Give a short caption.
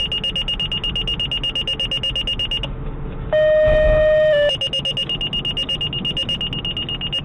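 Fire dispatch tone-out.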